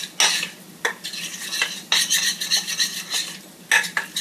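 Metal spoon stirring and scraping a thick carob and cocoa-butter mixture around a small metal saucepan, in a series of irregular scraping strokes.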